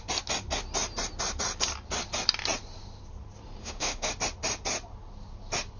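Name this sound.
spray can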